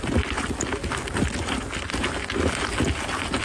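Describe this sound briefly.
Footsteps crunching on a gravel path at a walking pace.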